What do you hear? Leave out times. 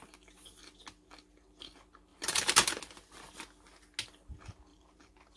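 Foil-lined snack bag crinkling as it is held and pulled open, in a few short bursts.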